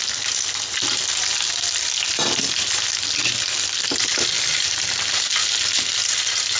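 Steady sizzle of hot oil in a nonstick frying pan holding steamed rice balls with a tempering of mustard seeds, green chillies and curry leaves. A silicone spatula stirs and scrapes through them, giving a few light knocks against the pan.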